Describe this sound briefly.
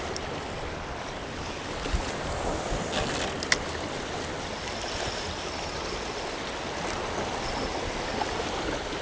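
Small waves washing against rocks.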